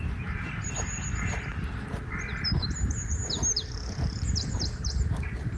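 Small wild birds chirping and whistling in high, thin notes: a short phrase about a second in, then a run of quick falling chirps in the middle. A steady low rumble sits beneath.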